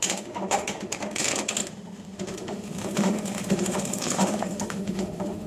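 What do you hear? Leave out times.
Metal ladle and pot clinking and scraping against each other and against a glass canning jar as hot jelly is ladled into the jar, in irregular bursts of clinks with a few lone knocks later on. A steady low hum runs underneath.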